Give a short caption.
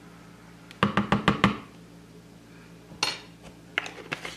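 A metal teaspoon tapping and clinking against a plastic container and spice jar as ground cinnamon is spooned in.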